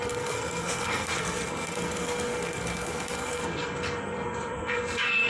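Stick (arc) welding on a steel barrier pipe: the electrode arc crackles and hisses steadily. A brief louder sound comes near the end.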